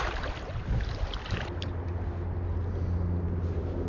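Wind rushing on the microphone, then a steady low engine hum that sets in about two seconds in and holds.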